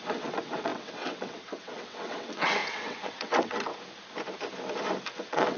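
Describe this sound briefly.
Close rustling and small irregular clicks of hands pressing and rubbing crumbly oilcake (zhmykh) bait onto a fishing rig.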